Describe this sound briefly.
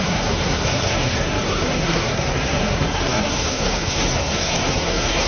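Ferry boat's engine running steadily with a low drone, under a constant rush of water and wind.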